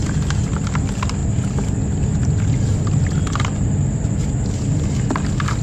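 Wet slabs of pressed ash being squeezed and crumbled by hand into a basin of water, giving scattered short crunches and crackles. A steady low rumble runs underneath and is louder than the crumbling.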